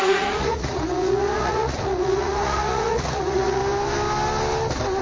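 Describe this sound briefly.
Race-car engines accelerating hard through the gears on a drag strip, the pitch climbing and dropping back at each quick upshift.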